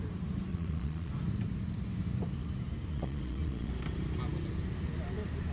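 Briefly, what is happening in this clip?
A steady low rumble with voices talking now and then, and a few sharp clicks of play at the chess board.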